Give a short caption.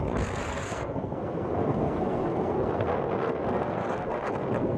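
Wind rushing over the microphone of a phone on a moving motor scooter, mixed with the scooter's running and road noise.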